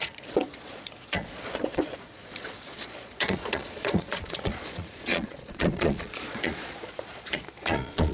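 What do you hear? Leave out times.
Socket ratchet clicking in repeated back-swings while the lower brake caliper slide pin bolt is loosened and backed out.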